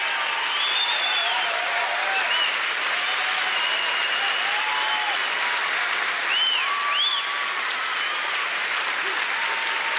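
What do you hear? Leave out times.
Large audience applauding steadily, with scattered cheers.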